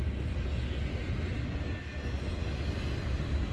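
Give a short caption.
Double-stack intermodal well cars of a long freight train rolling past close by: a steady heavy rumble of steel wheels on rail, with brief high-pitched wheel squeals a few times.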